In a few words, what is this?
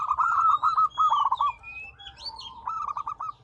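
zebra dove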